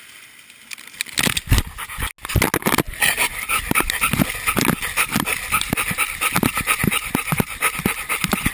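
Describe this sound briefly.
Sea water sloshing and splashing against a chest-mounted GoPro housing as a dog wades and swims in the shallows, with many irregular knocks and bumps on the housing.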